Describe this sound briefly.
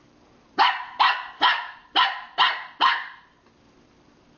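Small white dog barking at its own reflection in a mirror.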